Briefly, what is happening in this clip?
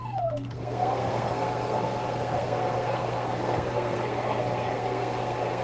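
Handheld hair dryer drying a Shih Tzu's coat.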